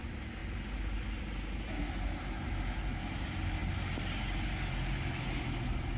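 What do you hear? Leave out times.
Car engine and road noise from inside the cabin of a moving vehicle, a steady low rumble.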